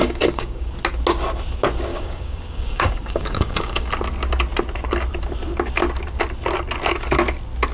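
A screwdriver loosening the screws of a Mission TPR launcher's plastic clamshell housing: irregular light clicks and ticks as the tip engages and turns the screw heads, with hands knocking on the plastic shell. The sharpest clicks come about a second in and again about three seconds in.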